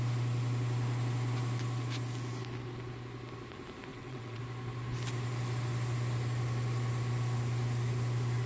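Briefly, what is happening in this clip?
Steady low drone of spray-booth ventilation fans running, with a hiss of moving air.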